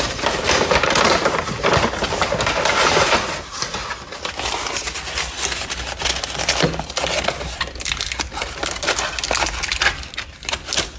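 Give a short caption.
Kitchen handling sounds.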